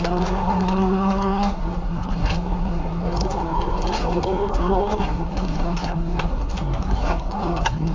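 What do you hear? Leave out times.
Nissan Micra rally car at speed, heard from inside the cabin: the engine holds high revs.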